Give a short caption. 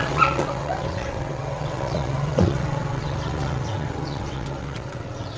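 Motor scooter engine running as it rides away, fading steadily.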